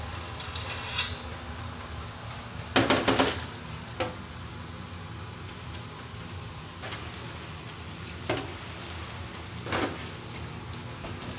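Donut holes frying in a large fryer of hot oil, a steady sizzle over a low hum. A burst of metal rattling a little after two and a half seconds in and a few single clinks later as the fryer's wire screen is handled.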